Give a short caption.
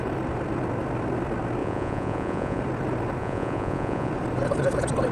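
Steady road noise heard from inside a car cruising at about 88 km/h: tyre rumble on the expressway with a constant low engine hum.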